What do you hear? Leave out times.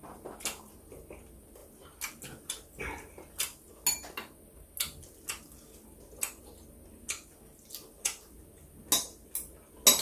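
Chopsticks and a fork clicking and tapping on ceramic bowls and plates while eating, in irregular single clinks.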